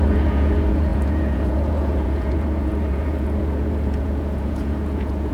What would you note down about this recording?
in the Bridge, Traffic Sound, Zoom H2n MS+XY